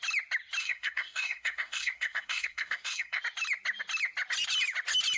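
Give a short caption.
Female grey francolin calling: a few scattered short calls.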